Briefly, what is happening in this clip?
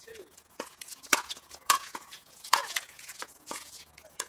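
A pickleball rally.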